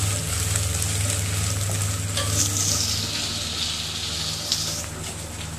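Onion, chillies, curry leaves and crushed garlic sizzling in hot oil in a non-stick kadai while a wooden spatula stirs and scrapes them: the tempering being sautéed for tomato-pepper rasam. The sizzle stays steady and eases a little near the end.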